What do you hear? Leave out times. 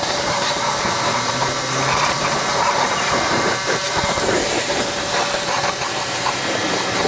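Pressure washer jet spraying water onto a car: a steady hiss with a faint humming tone from the machine underneath.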